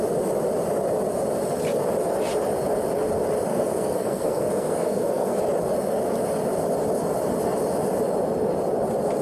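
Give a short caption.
Two propane torches firing into a small crucible melting furnace, a loud steady roar.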